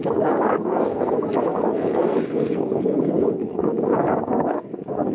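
Shallow muddy water splashing and sloshing in irregular surges as people wade through it and grope in it by hand.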